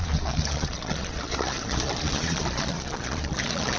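Sea water sloshing and lapping against a kayak hull, with a steady low wind rumble on the microphone.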